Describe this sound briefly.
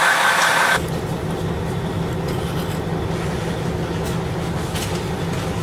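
Diesel railcar engine running, heard from inside the passenger cabin as a steady low drone.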